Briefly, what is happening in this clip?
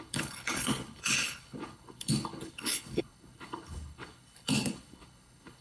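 Metal spoon and fork clinking and scraping against a ceramic soup bowl in irregular, sharp clinks, with quieter eating noises between.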